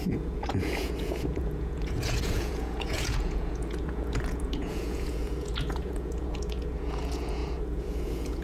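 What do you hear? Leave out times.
Close-miked chewing of a cheesy lasagna mouthful, with soft wet mouth sounds and scattered sharper clicks.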